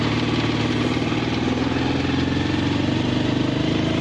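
Bajaj Pulsar 150's single-cylinder engine running steadily under way at low road speed, heard from the rider's seat.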